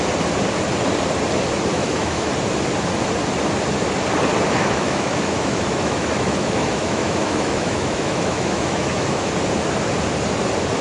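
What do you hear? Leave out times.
Steady, unbroken rush of a small waterfall pouring into its plunge pool.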